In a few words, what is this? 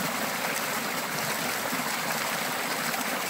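creek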